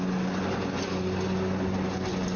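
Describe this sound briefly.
Riding lawn mower with a rear grass-collecting bagger running steadily while it mows, its engine holding an even pitch, with a few brief ticks over the hum.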